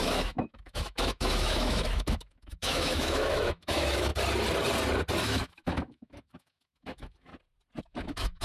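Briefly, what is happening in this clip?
Cordless drill driving screws into OSB wall panels in repeated short bursts, among scraping and knocking of the sheets being fitted.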